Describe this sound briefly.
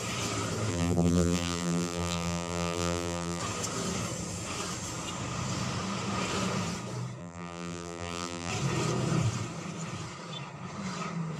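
Xenon CDGT 720 cordless grass trimmer with a circular blade running as it cuts through grass. Motorbikes on the road pass several times, rising and fading.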